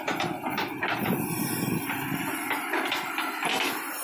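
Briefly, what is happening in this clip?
JCB backhoe loader digging with its backhoe arm: the engine runs steadily under irregular clanks and knocks from the bucket and boom linkage.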